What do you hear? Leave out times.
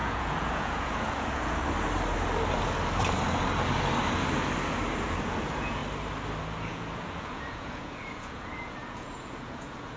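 Road traffic: several cars passing one after another, each rising and fading with engine and tyre noise.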